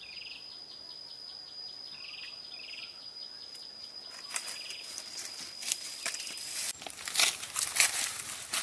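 Footsteps crunching through dry leaves and tall grass, beginning about four seconds in and loudest near the end, over a steady high insect trill with a few short chirps that stops about seven seconds in.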